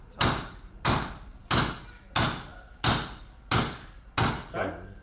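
Hammer blows on a metal grounding rod, seven sharp strikes at an even pace of about one and a half a second, each ringing briefly and dying away, as the rod is driven in.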